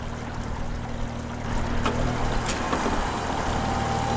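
An engine runs steadily while an electric recovery winch pulls the mud-stuck pickup through wet sand, with water trickling. A few clicks come about two seconds in, and a steady whine sets in about three seconds in.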